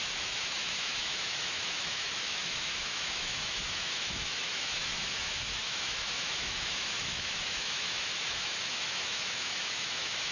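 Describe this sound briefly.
A steady rushing noise, like heavy rain or wind, with a few faint ticks.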